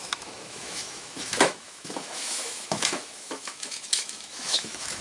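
Handling noise: a few scattered knocks and clicks, the strongest about three seconds in, with a short rustle near the middle, as the camera and objects are moved about in a small room.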